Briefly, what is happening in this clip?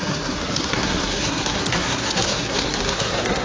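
Automatic car wash running over the car: water and foam spraying and cloth brushes sweeping across the windshield and body, heard from inside the car as a steady rush of water noise.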